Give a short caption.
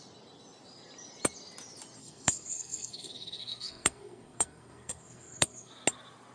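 Birds chirping in the background, with irregular sharp taps and clicks from hand work with leather and tools at a workbench.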